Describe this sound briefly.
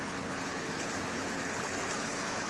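Car driving at highway speed, heard from inside the cabin: a steady engine note under constant tyre and road noise.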